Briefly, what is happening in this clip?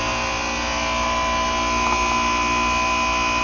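2004 Goodman 10 SEER heat pump outdoor unit running in its defrost cycle.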